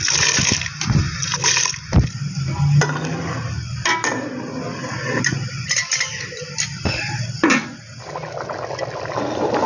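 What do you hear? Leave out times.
Rice poured into a pot of boiling water, with repeated clinks and knocks of metal utensils against the pot.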